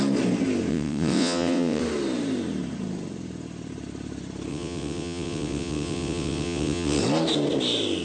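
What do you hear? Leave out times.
Porsche 991 Turbo S twin-turbo flat-six through an Fi Exhaust valved catback. It first accelerates hard past on the road, its pitch rising and falling.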